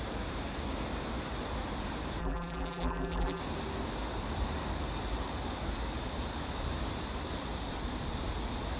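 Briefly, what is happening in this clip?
Steady background noise on an elevated subway platform with no train present: an even rushing hiss over a low rumble, unchanging throughout.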